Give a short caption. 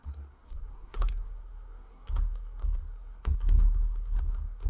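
Typing on a computer keyboard: irregular bursts of keystrokes with low thuds beneath them.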